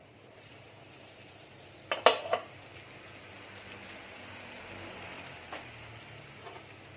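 Metal cookware clattering: three or four quick knocks about two seconds in, over a faint steady hiss.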